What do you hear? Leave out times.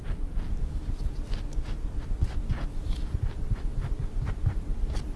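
Butter knife spreading butter across the top slice of a sandwich: irregular scraping, scratchy strokes over a low steady hum.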